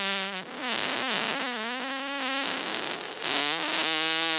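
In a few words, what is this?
fart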